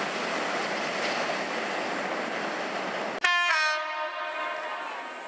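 Wagons of a container freight train rolling along the rails. About three seconds in, after a sudden cut, a Class 66 diesel locomotive's horn sounds loudly as one chord and fades away over about a second and a half.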